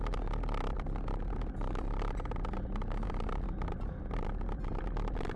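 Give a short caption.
Steady wind rumble and buffeting on a bicycle-mounted camera's microphone while riding, mixed with tyre and rattle noise.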